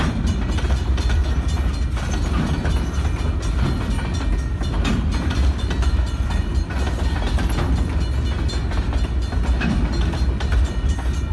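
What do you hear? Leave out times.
Open-top freight cars rolling past: a steady heavy rumble of steel wheels on rail, with scattered sharp clicks and clanks as the wheels cross rail joints.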